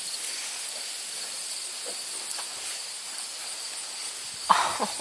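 Outdoor ambience of insects chirring steadily in the grass. Near the end, a sudden louder noise followed by a few short irregular sounds.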